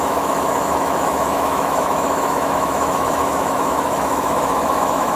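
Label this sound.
air compressor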